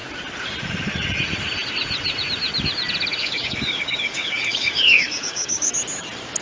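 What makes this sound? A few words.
bird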